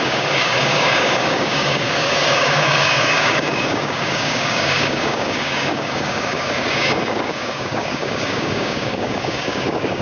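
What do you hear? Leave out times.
AirAsia Airbus A320's jet engines spooling up to takeoff thrust.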